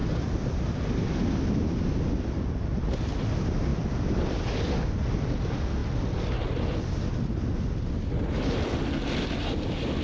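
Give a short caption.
Wind rushing over a body-mounted action-camera microphone while snowboarding fast down a groomed run, a steady loud roar. The board's edges scrape over firm, packed snow.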